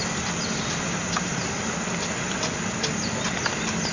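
Steady outdoor ambience: a continuous high-pitched insect drone, with a low hum beneath it and a few faint short chirps and ticks.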